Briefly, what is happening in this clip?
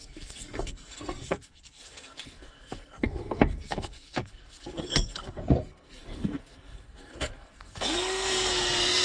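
Irregular knocks and scrapes of metal tools being handled and worked on a rusty valve wheel.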